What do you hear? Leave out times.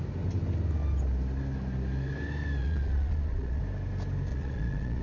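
A 4x4's engine heard from inside the cab, working at low speed off-road, its note stepping up and down as the throttle is worked. A thin high whine runs over it for much of the time.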